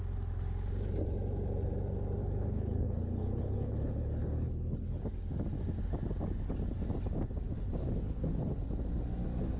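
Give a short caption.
Wind buffeting the camera microphone over the running parallel-twin engine of a BMW F 800 GS Adventure, ridden on a dirt road.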